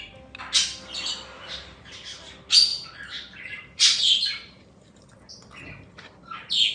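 A bird chirping and squawking in short, irregular high calls, a few of them loud.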